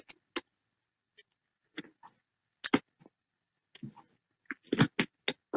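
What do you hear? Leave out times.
Metal palette knife working oil paint: scattered light clicks and taps.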